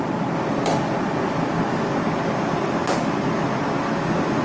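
Pieces of raw red clam (akagai) meat slapped down one at a time onto a plastic cutting board: two short, sharp slaps about two seconds apart, over steady background noise.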